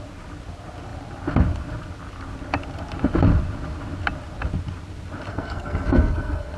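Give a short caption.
Sharp, irregular knocks and clicks from a high-altitude balloon payload and its onboard camera as it swings, about five of them.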